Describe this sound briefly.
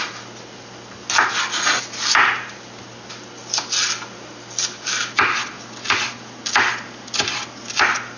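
Chef's knife cutting on a wooden cutting board.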